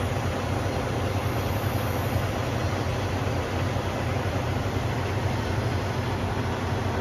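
Semi truck's diesel engine idling steadily, a constant low rumble.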